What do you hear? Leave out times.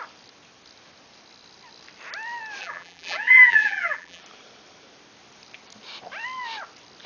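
Four-day-old Maine Coon kittens mewing.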